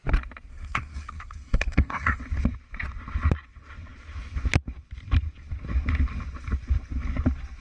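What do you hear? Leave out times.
Movement noise on a body-worn action camera.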